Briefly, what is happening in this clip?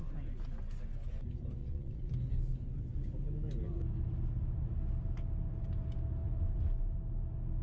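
Steady low rumble of a coach bus's engine and road noise heard from inside the cabin.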